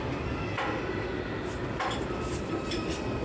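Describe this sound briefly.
Hand tools clinking and knocking against the steel underside of a vehicle during gearbox removal: about eight irregular sharp metallic clinks, some ringing briefly, over a steady low background rumble.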